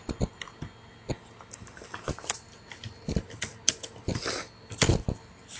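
Typing on a computer keyboard: irregular keystroke clicks, a few louder than the rest about four and a half seconds in.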